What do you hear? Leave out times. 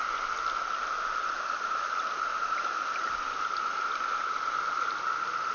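Brood X periodical cicadas in full chorus: a loud, steady drone held at one high pitch throughout, over the rush of a stream riffle.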